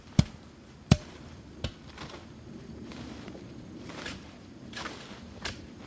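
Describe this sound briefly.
A flat tool beating down the loose soil of a grave mound, compacting it.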